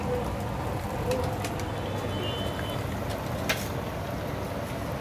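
Steady low rumble of a working street-food kitchen, with a few light clicks and one sharp tap about three and a half seconds in.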